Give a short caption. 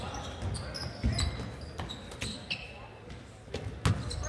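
Basketball being dribbled on a hardwood gym floor, a run of sharp bounces ringing in a large hall, under indistinct voices of spectators and players.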